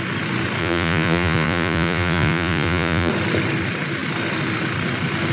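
Steady, unbroken din of quarry machinery running, at an even level throughout.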